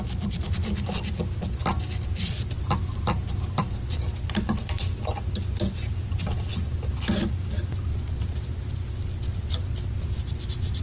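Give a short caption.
Cotton swabs and a cloth rubbing and scratching over the metal works of a Smith Corona Silent typewriter, with scattered light clicks and taps on its parts.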